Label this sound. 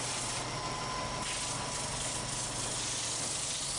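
car engine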